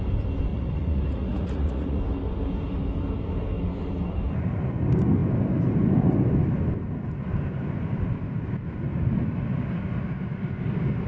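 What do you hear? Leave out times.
A-10 Thunderbolt II's twin TF34 turbofan jet engines running as the aircraft taxis.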